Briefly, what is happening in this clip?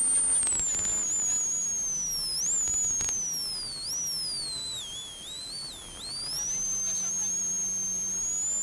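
Peugeot 106 XSI rally car engine heard from inside the cabin, pulling hard through the gears: the revs climb and drop sharply at each upshift, with a high whine rising and falling along with them.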